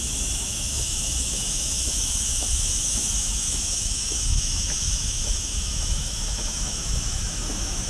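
Steady, high-pitched chorus of singing insects, with a low rumble underneath that swells near the end.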